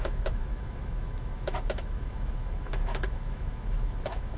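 Push-button switches on an Audi A3's overhead roof console clicking as the interior reading lights are switched. The clicks come in four pairs, each pair a press and release, a little over a second apart.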